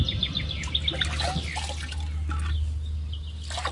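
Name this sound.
pouring liquid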